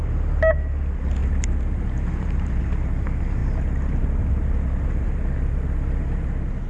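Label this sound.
boat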